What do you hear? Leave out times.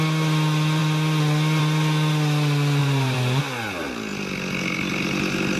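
Stihl MS 440 two-stroke chainsaw running at full throttle in an Alaskan chainsaw mill, its chain ripping lengthwise through a southern yellow pine log.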